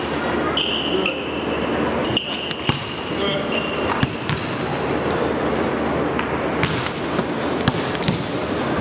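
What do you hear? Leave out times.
Basketball bouncing on a hardwood gym floor in dribbling drills, with sharp bounces at irregular spacing and people's voices going on alongside.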